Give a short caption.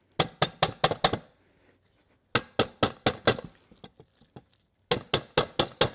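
Rubber mallet tapping an NP246 transfer case's planetary carrier down past its bearing into the annulus gear. The taps come in quick runs of five to seven, with short pauses between runs. The new parts fit tight and go in little by little.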